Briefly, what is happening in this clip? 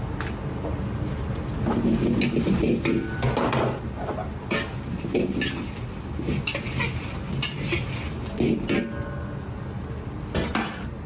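Metal spatula scraping and clanking against a wok as fried chicken pieces are stir-fried and tossed, over a steady sizzle.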